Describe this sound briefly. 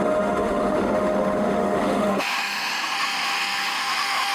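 Diesel train crossing a viaduct.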